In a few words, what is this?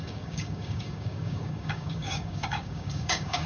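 eating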